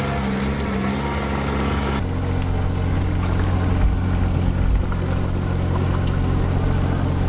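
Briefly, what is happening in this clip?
John Deere 26G compact excavator's diesel engine running steadily under work.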